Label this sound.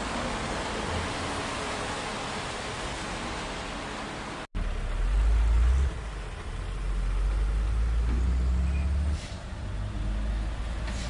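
truck engine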